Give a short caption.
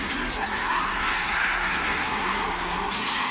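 Car engines running hard in a chase, their pitch rising and falling.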